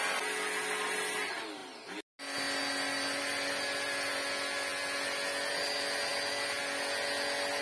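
Electric pressure washer running steadily, its motor humming under the noise of the water jet as it sprays an air-conditioner unit clean. The sound cuts off briefly about two seconds in, then carries on unchanged.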